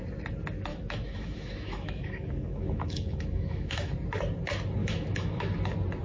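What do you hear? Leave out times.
Metal spoon clicking and scraping against a thin plastic takeaway container as the last of the rice is scooped out.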